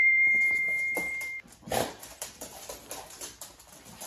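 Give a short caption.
A dog whining.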